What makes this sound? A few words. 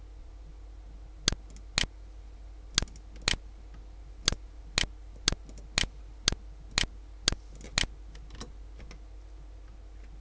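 computer clicks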